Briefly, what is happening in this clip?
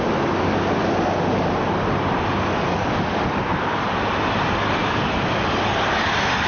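Jet airliners on landing approach passing low overhead.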